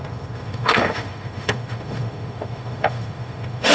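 A few light clicks and knocks from a battery cable clamp and terminal hardware being handled and fitted onto the battery, the loudest about a second in. A loud rush of noise cuts in right at the end.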